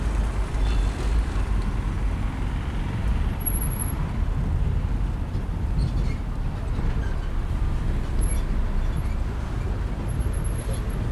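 Steady rumble of road traffic passing by.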